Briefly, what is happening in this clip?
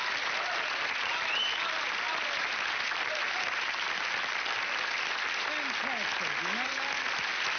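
Studio audience applauding, a dense, even clapping.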